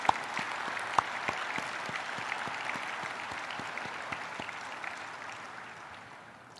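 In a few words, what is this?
applause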